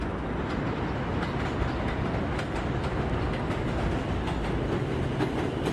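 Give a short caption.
R160A-1 subway train running into the station: a steady rumble of wheels on rail.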